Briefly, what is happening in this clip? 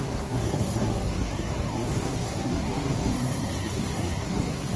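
Steady jet-engine noise from aircraft around an airport apron.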